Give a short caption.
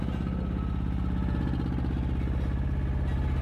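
Hamm HD10 tandem road roller's diesel engine running steadily as the roller drives over paving stones with its drum vibration engaged.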